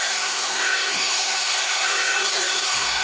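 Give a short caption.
Festool plunge router running with a chamfer bit, cutting a chamfer along the edge of an oak rafter: a steady motor whine over the noise of the cut.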